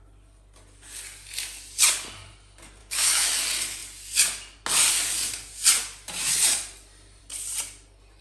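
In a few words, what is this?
filling knife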